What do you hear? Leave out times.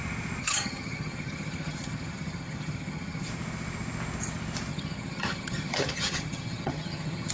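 Metal spoon knocking and scraping against a stainless steel mixing bowl: a scatter of sharp clinks.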